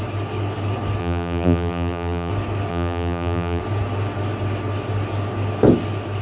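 A steady low mechanical hum runs under hands folding and pinning fabric on a table, with a light tap about one and a half seconds in and a sharper knock near the end.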